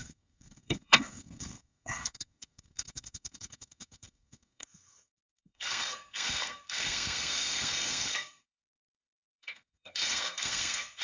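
Light metallic clicks and rattling as the nut is started on the outer tie rod end stud. Then a cordless impact wrench runs the nut down in bursts, one of about three seconds and then several shorter ones, tightening it.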